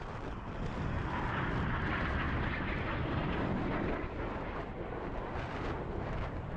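Jet engine noise from Red Arrows BAE Hawk T1 display jets flying over. The noise swells from about a second in, is loudest around two to four seconds, then eases off as the jets move away.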